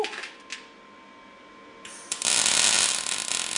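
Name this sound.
welder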